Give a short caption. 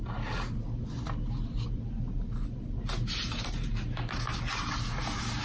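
A page of a hardcover picture book being turned and handled: paper rustling and rubbing.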